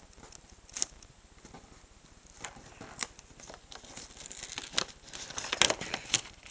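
Paper rustling and crinkling as fingers roll it tightly into a tube, with scattered small crackles and clicks that grow thicker and louder about four to six and a half seconds in.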